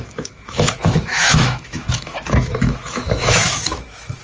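Cardboard packaging scraping and rustling as a framed picture is pulled out of its box, in irregular scrapes, the loudest about one and a half seconds in.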